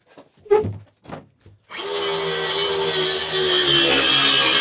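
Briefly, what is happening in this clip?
A few handling knocks.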